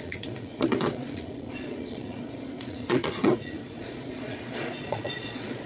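Clear adhesive tape being peeled off its roll and handled, with a few short clicks and rasps. The loudest two come close together about two and a half seconds in.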